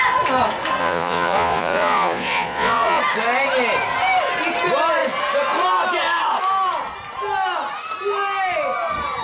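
Spectators in the stands shouting and yelling, many excited voices overlapping as a player makes a long run at a youth football game.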